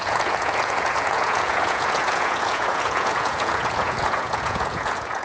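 Audience applauding, steady and dense, dying away near the end.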